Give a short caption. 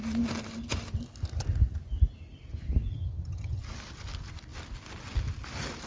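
Dry fallen oak leaves rustling and crackling in irregular bursts.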